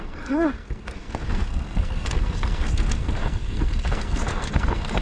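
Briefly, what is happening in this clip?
Mountain bike descending a dirt downhill trail at speed: wind rumble on the mounted camera's microphone, tyres on loose dirt, and the bike's chain and frame rattling over bumps.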